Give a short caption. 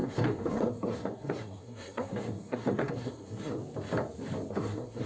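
Hands working the PVC butterfly valve and plastic pipe flanges into place: irregular rubbing and scraping of plastic on plastic, with small knocks.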